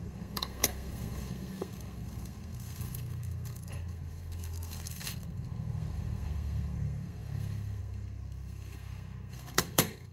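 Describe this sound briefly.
Hands handling parts and packaging: a clear plastic bag crinkling and tearing, with a few sharp clicks and knocks from handling a metal spanner and parts, over a low rumble.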